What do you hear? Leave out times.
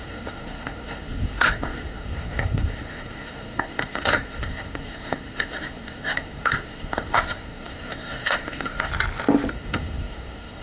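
Stiff plastic blister packaging being pried and torn open by hand and a small servo pulled out of it: scattered sharp clicks and short crinkles.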